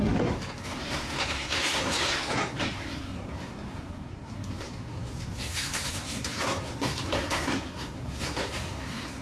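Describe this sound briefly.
Clear plastic bag and bubble wrap crinkling and rustling in irregular bursts as a championship belt is unwrapped and pulled out of its packaging.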